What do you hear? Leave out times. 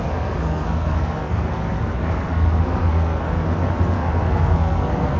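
Road traffic on a wide multi-lane road: a steady rush of tyres and engines.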